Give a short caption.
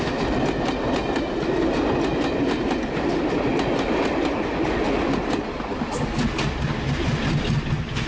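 Class 20 diesel locomotives hauling a passenger train past.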